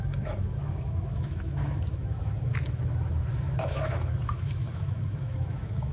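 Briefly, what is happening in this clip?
A metal spoon stirring and scooping through a porcelain bowl of broth, liquid moving with a few short clinks of spoon against bowl, over a steady low hum.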